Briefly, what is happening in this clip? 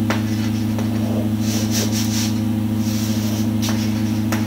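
Chalk writing on a blackboard: scattered short taps and scratches of the strokes over a steady low electrical hum.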